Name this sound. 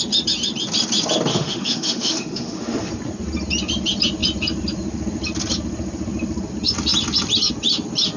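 camera shutter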